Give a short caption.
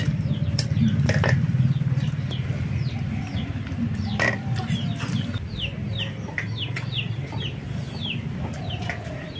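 Chickens clucking, with sharp clinks of steel utensils: a metal ladle against steel bowls, and plates and tumblers being handled.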